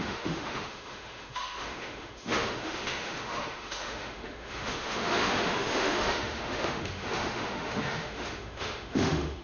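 Plastic tarp sheeting rustling and crinkling as it is handled, with a couple of sharp knocks, the louder one about eight and a half seconds in.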